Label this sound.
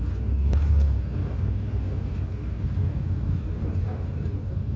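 voices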